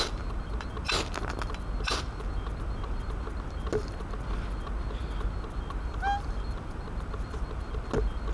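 A ferrocerium rod is scraped three times along the back of a small camping axe, each a short rasping strike about a second apart. A single sharp click comes about four seconds in, the loudest sound, and another sharp strike comes near the end.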